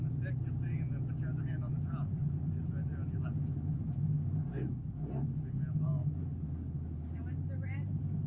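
Extra 330LX's six-cylinder Lycoming engine and propeller running at low taxi power, a steady low drone heard from inside the closed cockpit.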